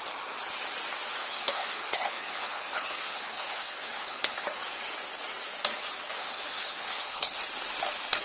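Chicken breast pieces sizzling in olive oil and honey in a nonstick frying pan as they are stirred and turned, with about six sharp clicks of the utensil against the pan.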